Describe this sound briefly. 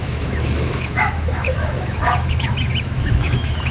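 Ducks quacking repeatedly in short runs of two or three calls, with small high chirps among them, over a low steady rumble.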